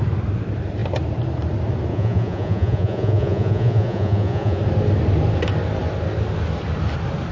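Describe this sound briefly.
A steady low engine-like hum, with a couple of light clicks.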